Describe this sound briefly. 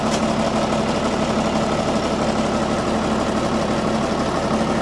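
Large heavy-machinery engine idling steadily, an even hum that does not change.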